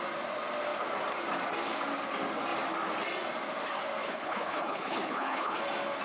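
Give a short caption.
Liebherr hydraulic crawler excavators working a pile of demolition rubble: engines and hydraulics running under a wavering whine, with repeated clanks and knocks of the steel bucket and tracks against broken brick and concrete.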